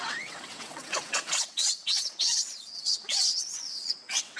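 Baby macaque screaming: a rapid string of short, shrill squeals that slide up and down, with one longer, wavering, very high cry about three seconds in. These are an infant monkey's distress cries.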